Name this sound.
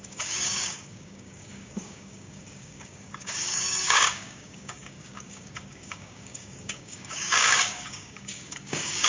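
drill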